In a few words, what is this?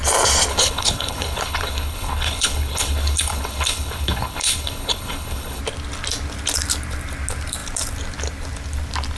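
chewing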